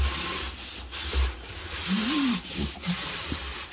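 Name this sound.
paper rustling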